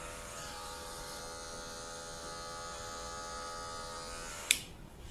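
Electric hair clipper running with a faint, steady hum, then switched off with a click near the end.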